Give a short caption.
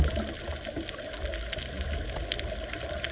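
Scuba diver breathing through a regulator underwater.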